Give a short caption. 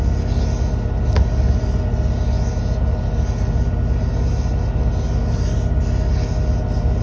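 Washing machine on its spin cycle giving a steady rumble and hum, with the rhythmic scratch of two drawing implements (a pencil and a marker) stroking back and forth on paper.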